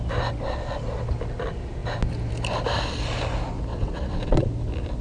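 Breathing close to the microphone over a steady low hum, then two sharp clicks about a second apart near the end, the second the louder, as the door handle of a 2017 Audi A4 is pulled.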